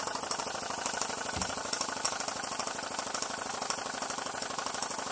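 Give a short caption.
Graham Industries VR1A double-acting model steam engine running steadily on live steam, turned down to a slow speed, with a fast even beat of exhaust and working parts.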